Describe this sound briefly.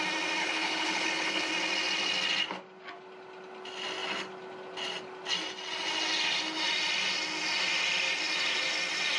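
Turning tool cutting into a pale wood blank spinning on a Laguna wood lathe, a loud scraping shear in three long passes with short pauses, over the lathe motor's steady hum.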